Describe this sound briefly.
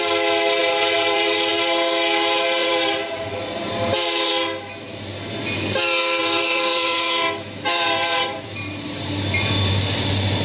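Lake State Railway freight train's diesel locomotive air horn sounding a series of blasts for the road crossing, the first long.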